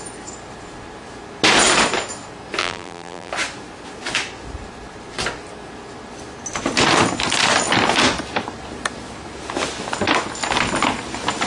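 Stiff paper bag crackling and rustling as a cat swats at it and pushes into it: short, sharp crinkles, the loudest about a second in, then quicker clusters of crackles in the second half.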